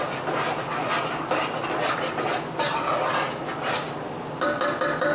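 A utensil stirring ground pork and gravy in a pot, scraping against the pot in uneven strokes. About four seconds in, it taps sharply on the pot six times in quick succession, each tap ringing briefly.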